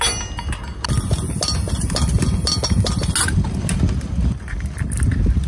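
A few light metallic clinks of a small stainless steel bowl and chopsticks against a stainless steel pot, over a low rumble.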